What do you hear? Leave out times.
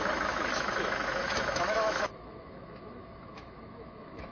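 Indistinct voices over outdoor background noise, in several short edited segments that change level suddenly.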